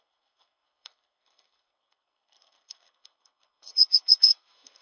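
Gundog whistle blown in five quick, shrill pips, the usual recall signal calling a springer spaniel in. A few faint ticks and rustles come before it.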